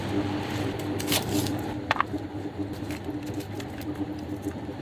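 Kitchen knife cutting an onion on a plastic cutting board: a few light knocks of the blade on the board, then soft handling of the cut onion pieces in a stainless steel tray. A faint steady hum runs underneath.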